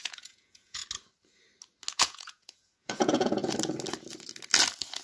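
A knife point picking at and tearing open the wrapper of a trading card pack: scattered small clicks and crinkles, then a longer stretch of tearing and crinkling wrapper about two and a half seconds in, ending in a sharp click.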